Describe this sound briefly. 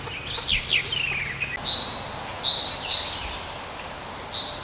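Small birds chirping.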